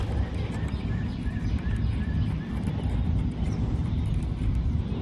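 Outdoor pond-side ambience with a steady low rumble of wind on the microphone; about a second in, a bird calls a run of about six short, evenly spaced notes, with a few faint higher chirps later.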